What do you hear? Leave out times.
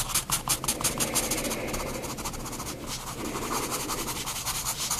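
9B graphite pencil scratching across sketchbook paper in quick back-and-forth shading strokes, with stretches of smoother, continuous rubbing.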